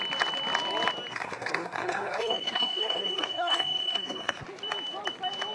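Voices of spectators and marshals at a running-race finish line, mixed with runners' footsteps and short sharp ticks, while a high steady tone sounds on and off.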